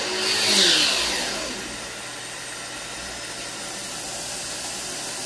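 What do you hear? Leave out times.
Dyson DC21 canister vacuum switched on and running, its motorised floor head sucking up fine debris from a hard floor with the brush roll turned off.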